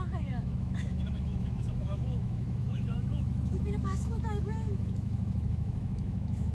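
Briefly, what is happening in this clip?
Toyota Land Cruiser engine running steadily as the vehicle drives through deep floodwater, heard from inside the cabin.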